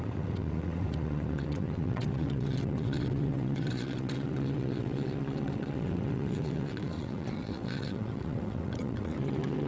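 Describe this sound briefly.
Subaru WRX's turbocharged flat-four engine and road noise heard from inside the cabin while driving.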